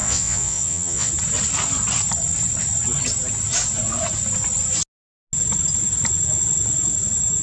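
Insects, such as crickets, keeping up one steady high-pitched tone, with a few faint scattered ticks. The sound cuts out completely for about half a second a little after four and a half seconds in.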